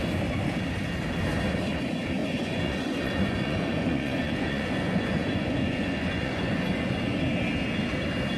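Freight train of covered hopper and tank cars rolling past at a grade crossing: a steady, loud rumble of steel wheels on rail, with thin steady high-pitched tones above it.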